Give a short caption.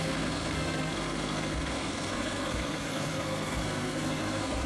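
Ultralight aircraft's piston engine and propeller running at steady low taxi power, a constant hum.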